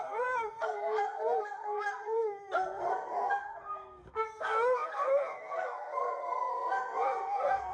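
A dog howling in long, wavering howls, with a short break about four and a half seconds in.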